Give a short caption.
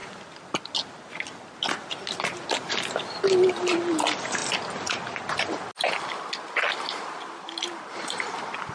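Footsteps of several people, adults and small children, crunching irregularly on a gritty gravel trail.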